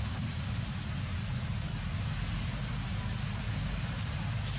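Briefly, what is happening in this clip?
Outdoor ambience: a steady low rumble.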